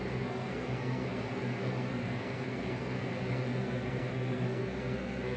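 Cat purring close by, a steady low rumbling hum.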